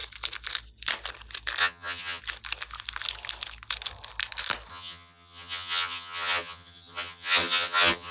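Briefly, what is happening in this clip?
Thin clear plastic piping bag crinkling and crackling as hands squeeze it and peel it off a sticky lump of slime.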